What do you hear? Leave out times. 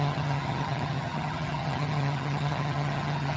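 Steady low mechanical hum, with a fainter steady higher tone above it.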